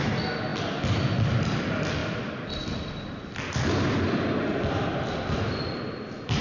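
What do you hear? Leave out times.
A basketball being dribbled and bouncing on a hard indoor court, with repeated thuds, short high sneaker squeaks and players' voices, echoing in a large gym hall.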